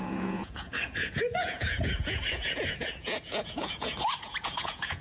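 A person laughing, a quick run of short snickers and giggles.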